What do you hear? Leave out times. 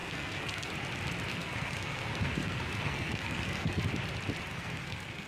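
Heavy rain falling steadily onto a flooded street: a continuous hiss of rain on standing water, dotted with individual drop splashes.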